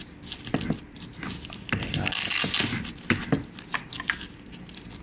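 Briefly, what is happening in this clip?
Handling noise from a laptop power adapter and its coiled cord being unwrapped: short tearing rasps and scattered clicks.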